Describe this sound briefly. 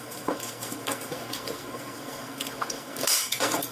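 A chrome hand-squeeze staple gun firing staples through primed linen into a wooden stretcher frame: a series of sharp snaps at irregular intervals, some loud and some fainter.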